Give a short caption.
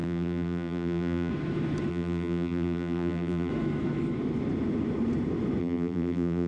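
Boeing 737 jet engines at takeoff thrust heard from inside the cabin during the takeoff roll.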